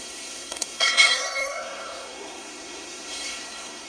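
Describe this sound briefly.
Motorcycle being washed: a steady hiss of water spray from a hose.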